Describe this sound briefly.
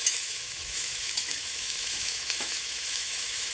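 Pieces of mutton frying in a hot, fat-greased cast-iron potjie pot, a steady sizzle with crackling and spitting as the meat browns. A few short knocks come through now and then.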